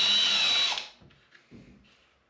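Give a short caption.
Cordless DeWalt 20V Max drill boring through a cabinet-hardware jig's guide into a wooden cabinet door.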